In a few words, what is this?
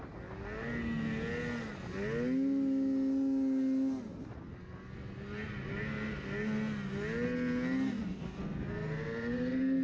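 snowmobile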